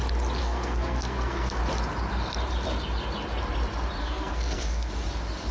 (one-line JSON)
{"title": "Purkyňova, Hodonín, Česko - Cat drinks watter", "date": "2020-04-18 12:31:00", "latitude": "48.86", "longitude": "17.14", "altitude": "175", "timezone": "Europe/Prague"}